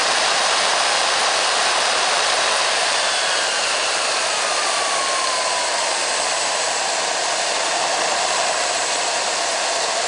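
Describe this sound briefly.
GR-5 DIY twin-spool turboshaft engine, built around a T3-T4 Rotomaster hybrid turbocharger, running loud with a steady rush and a high turbine whine.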